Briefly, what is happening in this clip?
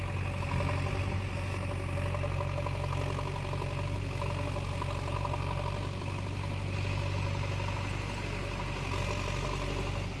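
JCB 3DX backhoe loader's diesel engine running steadily while the front loader works.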